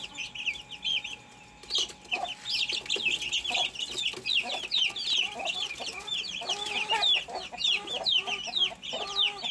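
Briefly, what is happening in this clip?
Backyard chickens calling: a constant chatter of rapid, high-pitched peeps over scattered lower clucks.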